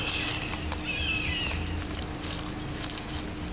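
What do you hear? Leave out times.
Air-conditioner condenser unit running with a steady hum, its compressor under load.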